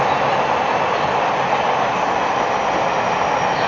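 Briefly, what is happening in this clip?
Interior running noise of a Nagoya Municipal Subway 3050-series train between stations: a steady, loud rumble of wheels on rail.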